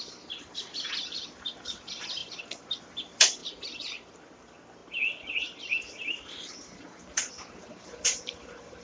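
Small birds chirping in short runs, with a few sharp clicks, the loudest about three seconds in.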